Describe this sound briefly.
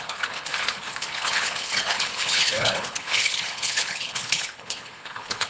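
Dry pasta pouring out of a plastic packet into a pot: a dense, continuous rattling clatter of many small pieces.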